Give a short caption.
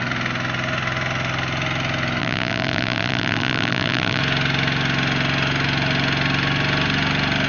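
Single-cylinder diesel engine of a two-wheel walking tractor idling.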